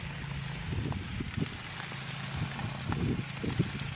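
Chicken breasts and steaks sizzling on a hot gas grill: a steady hiss over a steady low hum, with a few soft knocks about a second in and again near the end.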